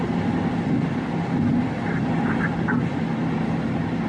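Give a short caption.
Steady road and engine noise of a car driving at highway speed, heard from inside the cabin.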